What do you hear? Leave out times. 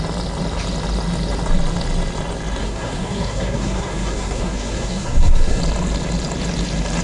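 Aquarium filter and rising stream of air bubbles running: a steady bubbling, fizzing water noise.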